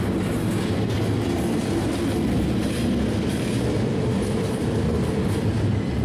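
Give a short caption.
CSX freight train passing at close range: loaded container flatcars roll by with steady wheel noise.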